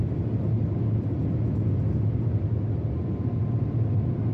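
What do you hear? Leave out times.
Keihan 7000 series electric train with a Toyo IGBT-VVVF inverter, heard from inside the car.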